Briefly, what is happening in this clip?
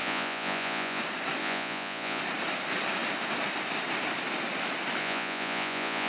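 Flood-swollen, muddy river water pouring over a low weir and churning below it in a loud, steady rush. This is the high flow after heavy rain.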